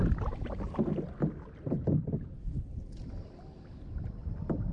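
Canoe paddling with irregular knocks and splashes of the paddles against the water and hull, over wind rumbling on the microphone. A faint steady high tone runs through the second half.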